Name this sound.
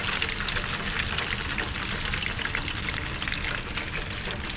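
water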